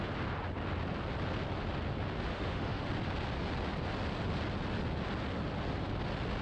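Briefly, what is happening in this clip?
Steady, loud wind rushing over the microphone of a moving vehicle, mixed with road and engine noise.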